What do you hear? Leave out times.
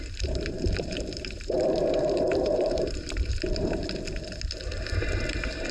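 Muffled sloshing and gurgling water in uneven swells over a steady low rumble.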